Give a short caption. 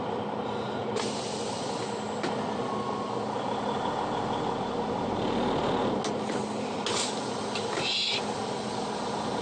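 Inside the cab of a semi truck: the diesel engine's steady hum.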